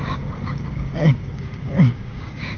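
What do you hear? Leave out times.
A man breathing hard and panting.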